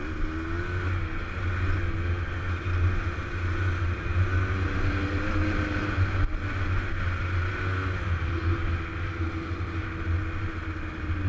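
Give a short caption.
Dirt bike engine running under way, its note rising and falling as the throttle opens and closes, with wind rushing over the helmet-mounted microphone.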